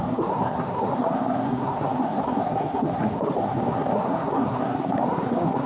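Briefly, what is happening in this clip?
Boat engine idling with a steady hum.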